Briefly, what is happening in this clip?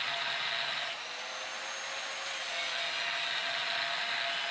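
A power tool cutting into an oxygen tank.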